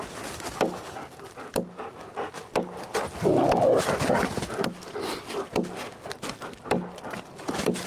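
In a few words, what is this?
hatchet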